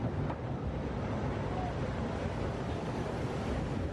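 Disneyland Railroad train running along its track, heard from aboard the moving passenger car: a steady low rumble with some wind on the microphone.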